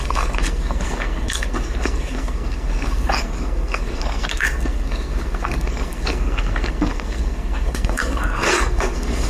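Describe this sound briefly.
Biting into and chewing a breaded fried mozzarella stick, the crust crunching, with scattered short clicks and wet mouth sounds.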